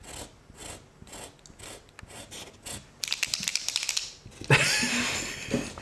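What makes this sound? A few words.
marker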